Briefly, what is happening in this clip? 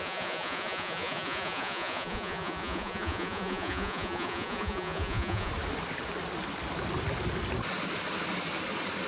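Small waterfall and creek water splashing over rock ledges: a steady rush that changes in loudness and tone several times.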